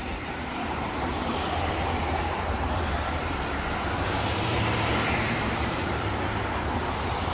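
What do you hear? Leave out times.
Road traffic at a street intersection: cars passing over a steady low rumble.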